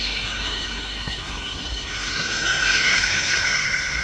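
Steady high-pitched drone of many held tones, thickening and growing a little louder about halfway through, with a couple of faint ticks.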